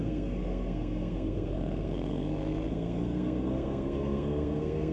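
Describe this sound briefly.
Vehicle engine accelerating.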